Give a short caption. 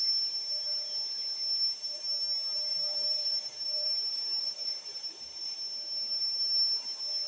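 Drum-type canister vacuum cleaner running steadily with a high, constant whine.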